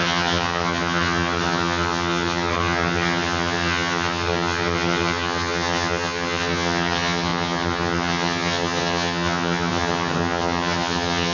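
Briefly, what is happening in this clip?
Heavy wind noise on the microphone from riding at speed, with a Kawasaki Ninja ZX-10R's inline-four engine running underneath.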